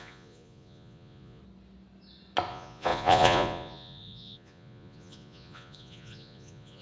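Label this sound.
pouring water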